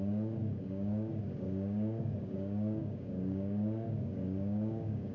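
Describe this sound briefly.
McLaren MP4/2's TAG-Porsche 1.5-litre turbocharged V6 Formula One engine running stationary and being blipped repeatedly, its pitch rising and falling over and over in quick revs.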